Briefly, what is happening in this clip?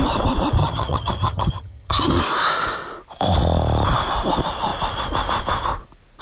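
A sleeping dog snoring.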